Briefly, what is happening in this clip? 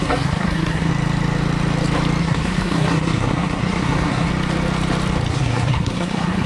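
Car engine and road noise while driving.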